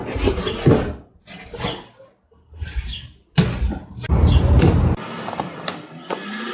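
Rhubarb stalks being pulled and snapped off the plant, with its large leaves rustling and brushing. A few sharp cracks stand out: about half a second in, and twice near the middle.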